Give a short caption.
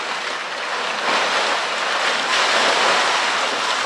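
Polar bear splashing and churning the water of a pool as it wrestles a floating blue plastic ball.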